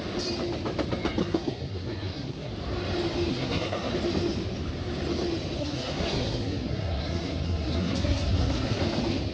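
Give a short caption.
CSX double-stack intermodal container train rolling past close by: steady wheel rumble and clickety-clack of the well cars' wheels over the rail.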